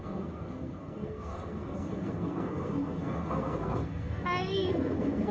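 Sydney Trains Waratah A-set electric double-deck train running into the platform, its rumble growing louder as it passes close by. A brief wavering high-pitched sound comes about two-thirds of the way through.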